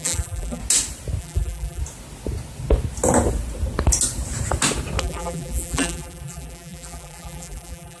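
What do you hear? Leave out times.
Relays on an AEG Öko Lavamat 60600 washing machine's control board clicking sharply at irregular intervals over a faint low hum. This is the motor relay and water valve circuits switching as the program runs, a sign the board works normally.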